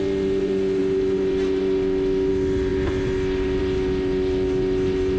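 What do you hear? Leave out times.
BMW S1000RR's inline-four engine running at a steady cruise with wind rushing over the bike.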